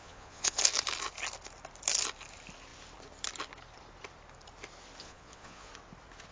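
Biting into and chewing a crispy fried egg roll: a crackly crunch about half a second in, a second one shortly after, then fainter crunches as it is chewed.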